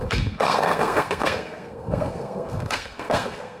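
Skateboard trick on a concrete curb: a tail pop shortly in, then the loudest hit as the trucks land on the curb and grind briefly along it, a half-cab fifty-fifty he judges landed well enough. After that come a few sharp clacks of the board and the wheels rolling on smooth concrete.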